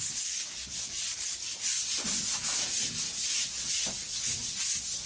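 Handheld whiteboard eraser scrubbing across a whiteboard in quick, repeated back-and-forth strokes, a rhythmic rubbing hiss.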